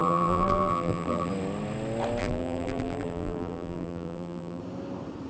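A car pulling away hard with its tires squealing. The engine revs up steeply, drops at a gear change less than one and a half seconds in, then climbs again in the next gear as it pulls away and fades.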